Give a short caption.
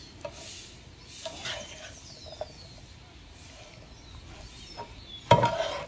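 A spatula stirring a stir-fry in a nonstick electric skillet. Irregular scrapes and knocks against the pan come about a dozen times over a faint sizzle.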